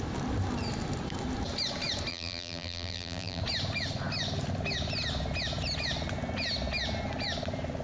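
Bird calling over and over with short, falling chirps, several a second, starting about two seconds in. A steady buzz runs underneath.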